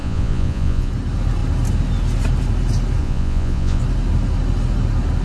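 Dually pickup truck's engine idling, a steady low hum heard from inside the cab, with a few faint light clicks.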